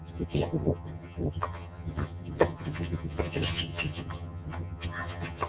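Doubles tennis rally on a hard court: a run of sharp racket-on-ball hits and players' footsteps, with the loudest hit about two and a half seconds in.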